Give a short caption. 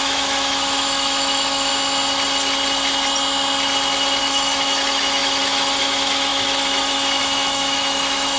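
Macintosh LC 630 running just after power-on: the steady whirring hum of its cooling fan and spinning disk drive.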